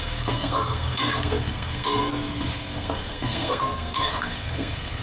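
Metal spoon scraping and clinking against a metal kadai while stirring chopped onions frying in oil, with a few ringing clinks over a steady sizzle.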